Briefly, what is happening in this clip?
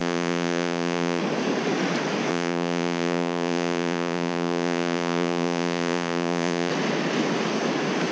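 Fast river water rushing steadily over shallow riffles and rapids, heard close to the surface.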